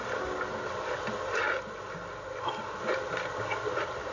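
A hand squishing and turning raw chicken pieces through a spiced cornflour marinade in a glass bowl, giving soft, irregular squelches and rustles, over a steady low hum.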